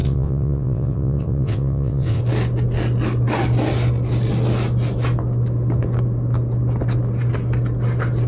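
A paper FedEx envelope being handled and opened by hand: paper rustling and crinkling with small clicks, busiest from about two to five seconds in, over a steady low hum.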